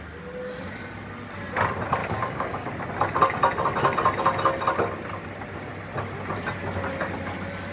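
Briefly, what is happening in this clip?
Hydraulic excavator running steadily, with a wavering hydraulic whine over the engine.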